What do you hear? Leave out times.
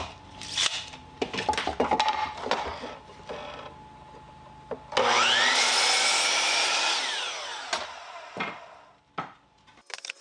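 A miter saw cutting a cedar fence picket. Knocks from the board being handled come first.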